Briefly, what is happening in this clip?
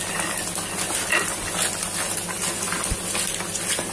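Wooden spatula stirring water spinach into simmering broth in a granite-coated pan, with a few light knocks of the spatula against the pan over a faint steady bubbling.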